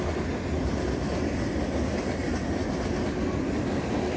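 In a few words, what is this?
freight train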